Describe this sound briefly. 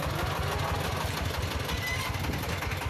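A công nông's single-cylinder diesel engine (the motor of a homemade three-wheeled farm truck) running with a steady, rapid chugging.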